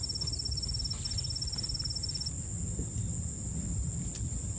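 Insects trilling: a rapid, high pulsed chirping that stops about halfway through, over a steady, even higher continuous insect drone.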